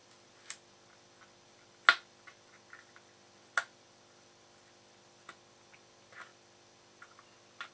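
Scattered sharp clicks and taps of steel tweezers and tiny metal parts against the work surface as a small rivet pin and paper are handled, about six in all, the loudest about two seconds in.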